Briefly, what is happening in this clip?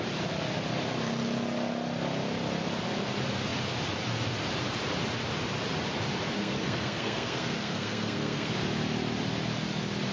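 Dense street traffic on a wet road: a steady stream of small motorbike engines and cars passing, their pitch rising and falling as each goes by, over a constant hiss of tyres on the wet asphalt.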